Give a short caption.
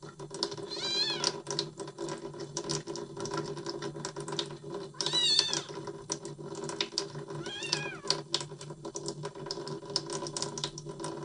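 Very young kitten meowing while it defecates.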